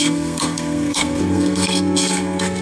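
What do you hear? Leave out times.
Metal spoon stirring and scraping through mashed potato chokha in a kadhai over a lit gas flame, with a light sizzle.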